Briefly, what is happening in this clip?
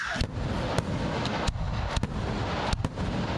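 Aerial fireworks bursting.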